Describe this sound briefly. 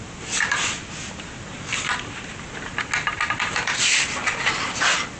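Light clicks and taps from handling a cordless stick vacuum's telescopic aluminium suction tube.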